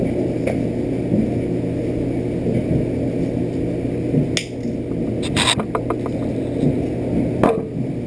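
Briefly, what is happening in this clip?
A steady low hum.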